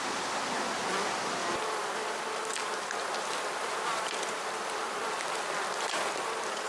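A fly buzzing around over a faint steady hiss, with a few sharp clicks scattered through the middle. Near the end a short, louder sound drops steeply in pitch.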